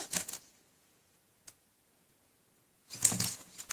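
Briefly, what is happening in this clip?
Shrink-wrapped DVD case being handled, its plastic wrap crinkling in two bursts.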